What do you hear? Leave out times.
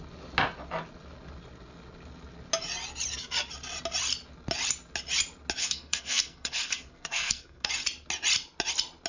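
Chef's knife being honed on a sharpening steel.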